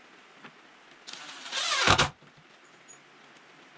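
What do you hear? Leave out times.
Cordless drill driving screws into a wooden post, in several bursts.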